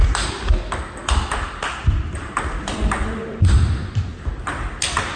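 Table tennis rally: the celluloid-type ball clicks sharply and repeatedly off the bats and the table at an uneven, quick pace. Low thuds of footwork on the wooden floor sit under the clicks, the heaviest about two-thirds through.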